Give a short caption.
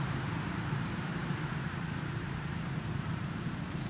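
Steady low rumble with an even hiss over it, unbroken throughout, and a faint thin high tone above.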